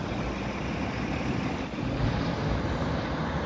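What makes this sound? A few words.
machinery engine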